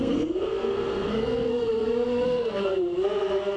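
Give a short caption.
FPV racing quadcopter's electric motors and propellers whining, recorded on the drone's onboard camera.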